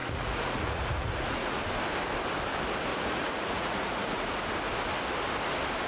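Ocean waves washing onto a rocky shore as a steady rush of surf.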